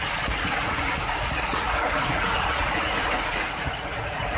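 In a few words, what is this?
tow truck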